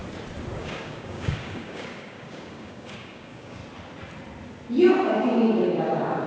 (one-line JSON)
{"title": "Via Maria Ausiliatrice, Torino, Italy - Ambience at Casa Mamma Margherita", "date": "2015-03-18 18:05:00", "description": "Waiting near the reception at Casa Mamma Margherita, a woman closes her office and leaves to go home, her voice echoing down the marble corridor.", "latitude": "45.08", "longitude": "7.68", "altitude": "244", "timezone": "Europe/Rome"}